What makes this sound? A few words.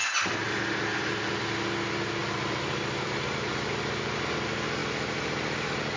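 motorcycle engine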